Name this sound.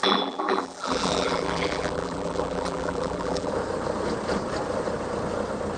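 bottles, traffic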